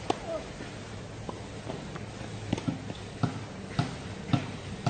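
A tennis ball struck by a racket with one sharp pop just after the start, then a run of lighter knocks about every half second from play on the hard court.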